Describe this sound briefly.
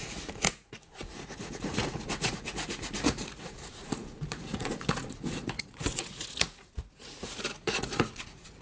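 Scissors snipping and slicing through packing tape on a cardboard box, in an irregular run of short cuts, with the tape tearing and the cardboard rustling as the box is opened.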